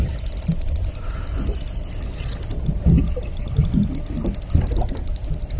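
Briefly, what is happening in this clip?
Fishing reel clicking in a fast, even ratchet under the load of a fish pulling on a bent rod, with a few dull low thumps.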